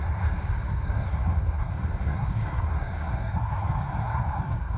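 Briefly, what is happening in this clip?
Boeing 777-300ER's twin GE90-115B turbofan engines at takeoff thrust during the takeoff roll.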